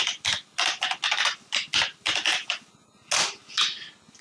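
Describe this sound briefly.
Computer keyboard typing: a quick, irregular run of keystrokes as a password is entered.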